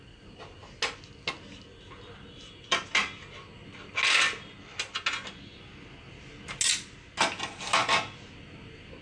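Metal springform cake pan being unlatched and its ring lifted away: a series of short metallic clicks and clanks, the loudest and longest about four seconds in.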